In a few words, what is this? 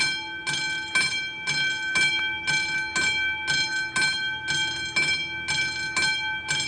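crossing bell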